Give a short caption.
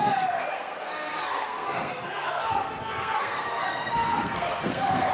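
Several voices shouting and calling out over one another during a rugby match, with a steady background noise underneath.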